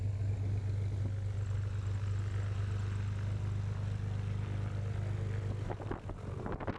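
Single-engine light plane's piston engine and propeller idling with a steady low hum. Near the end, gusty wind buffeting on the microphone takes over.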